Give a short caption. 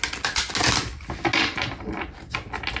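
Tarot deck being shuffled by hand: bursts of cards rustling and slapping together, with short pauses between.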